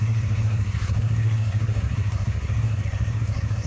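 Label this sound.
motorcycle engine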